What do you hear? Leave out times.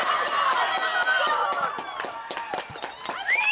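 Several voices shouting and cheering as a goal is scored.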